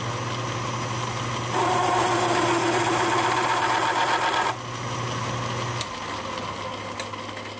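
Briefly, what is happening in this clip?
Small Atlas 618 metal lathe running with a steady motor hum while a tool bit plunges a snap ring groove into the turning steel shaft. The cut grows louder.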